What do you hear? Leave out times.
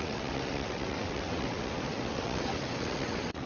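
Steady rush of water falling at Eagle Falls.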